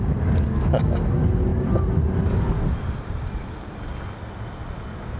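Outdoor wind rumble on the microphone over a low steady hum, which drops away about two and a half seconds in, leaving fainter wind noise.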